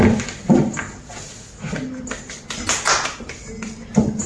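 Bread dough being kneaded by hand in a stainless steel bowl, with irregular thumps and knocks as the dough is pressed down and the bowl moves, and rustling of a paper flour packet.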